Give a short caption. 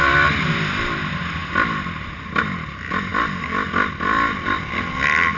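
Honda CRF250R's single-cylinder four-stroke engine being ridden hard on a motocross track, its revs rising and falling again and again as the rider accelerates, shifts and backs off for turns.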